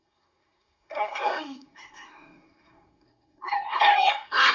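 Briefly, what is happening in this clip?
Double yellow-headed Amazon parrot calling.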